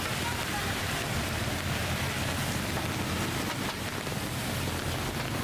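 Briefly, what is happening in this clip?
Steady rain falling, with motorbikes and a car passing on the wet road.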